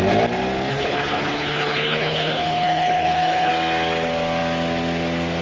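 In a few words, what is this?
outboard motor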